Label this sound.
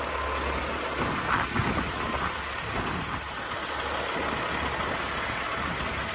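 backup alarm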